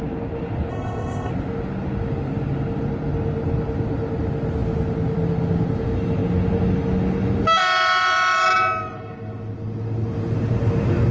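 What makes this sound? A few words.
passenger train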